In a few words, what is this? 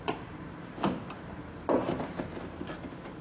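pick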